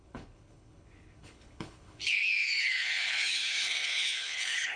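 Baby's long, high-pitched excited squeal, starting about two seconds in and lasting nearly three seconds. A couple of faint knocks come before it.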